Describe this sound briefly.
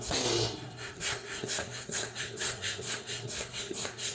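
Latex balloons being handled.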